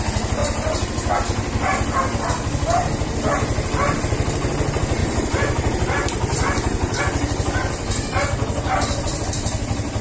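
Kawasaki Barako II motorcycle's air-cooled single-cylinder four-stroke engine idling steadily, with an even, rapid firing pulse.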